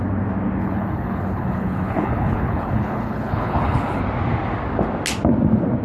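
Distant aerial fireworks over a steady background hum of traffic: a few faint pops, then a sharp crack and a loud bang about five and a half seconds in, followed by a short whistle-like tone that rises and falls.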